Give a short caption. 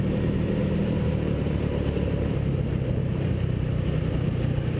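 Small engine of a mini hot rod running under way, heard from on board the vehicle.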